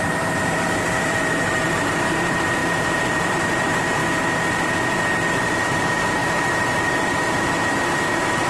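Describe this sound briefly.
Turbine helicopter in flight heard from inside the cabin: a loud, steady engine and rotor drone with a constant high whine.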